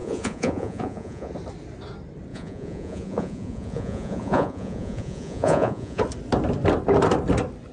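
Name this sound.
customs cable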